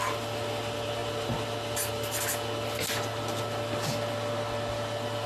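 Marker pen writing on a paper card in a few short scratchy strokes, the card handled and set down, over a steady electrical hum.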